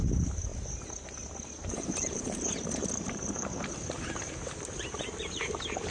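Rural outdoor ambience: a steady high-pitched insect drone. A thump comes at the very start, and a quick run of falling chirps, about four a second, comes in near the end.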